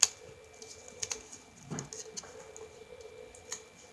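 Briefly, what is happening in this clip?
Paper and card being handled and slid about on a LEGO baseplate.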